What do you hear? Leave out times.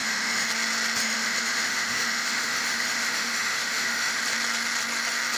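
Philips HL1632 500-watt juicer mixer grinder running steadily with its juicer jar and mesh filter basket, spinning tomatoes into juice.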